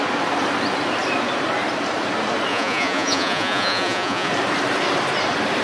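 Steady outdoor background noise, an even hiss, with a few faint short high chirps scattered through it.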